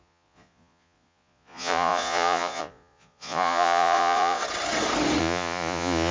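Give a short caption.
1956 Ford Fairlane's 292 cubic inch Thunderbird Y-block V8 being started.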